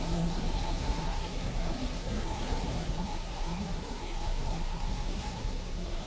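Steady rain ambience with a constant low rumble underneath and a faint wavering tone, as the track fades out.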